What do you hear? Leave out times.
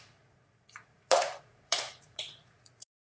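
Tap shoes dancing a time step.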